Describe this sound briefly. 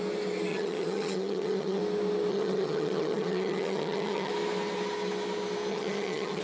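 Bandsaw running with a steady hum while its blade cuts through a wooden block fed along the fence. The cutting sound comes and goes over the hum as the wood is pushed through.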